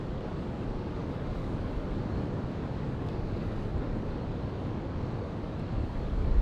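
Wind blowing against the microphone as a steady rushing hiss; about six seconds in, a gust sets off louder low buffeting on the microphone.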